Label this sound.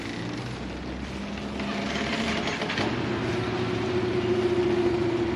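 engine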